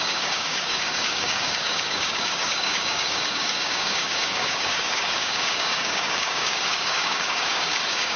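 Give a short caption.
Cab noise of a Shay geared steam locomotive under way: a loud, steady mix of steam hiss and running clatter.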